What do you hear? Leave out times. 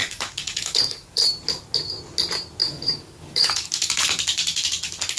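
Budgerigar's feet pattering on paper maps as it walks about: quick, irregular runs of light tapping steps that stop and start.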